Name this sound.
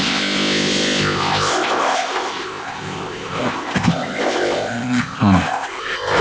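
RC helicopter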